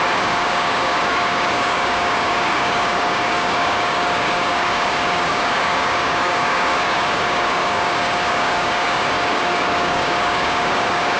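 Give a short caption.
Easystar RC plane's electric motor and pusher propeller running steadily under power: a constant whine over a heavy rushing hiss of air.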